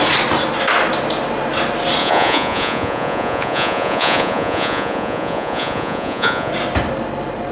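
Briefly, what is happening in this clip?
Kitchen knife cutting raw pork neck on a wooden chopping board, with irregular knocks and scrapes of the blade against the wood and light clinks as the knife and pieces are handled.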